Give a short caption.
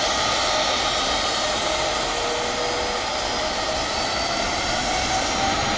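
Airbus A330-300's Rolls-Royce Trent 700 turbofans running as the airliner taxis on the runway.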